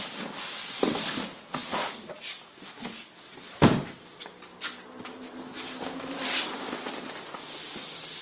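A shipping box being opened by hand: rustling, scraping and clicks of the package being handled, with one sharp, loud knock about four seconds in.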